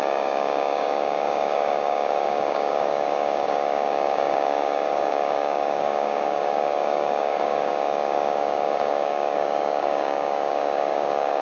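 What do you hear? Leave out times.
Paramotor engine and propeller running steadily at cruise power in flight, heard close up from the aircraft, with only slight changes in pitch.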